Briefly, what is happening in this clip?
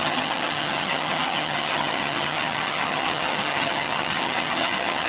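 Combined silage round baler and bale wrapper running with a steady mechanical noise.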